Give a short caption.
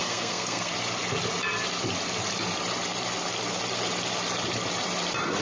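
Keema aloo, a minced-meat and potato curry, sizzling steadily in a nonstick pot over a low hum.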